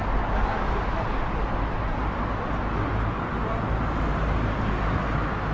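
Steady road traffic noise: an even hiss of passing cars with a low rumble underneath.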